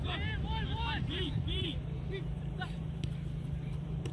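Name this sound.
shouting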